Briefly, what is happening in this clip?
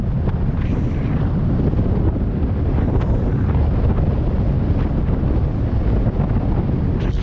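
Strong wind buffeting the microphone on an open boat, a dense low rumble that surges and eases unevenly.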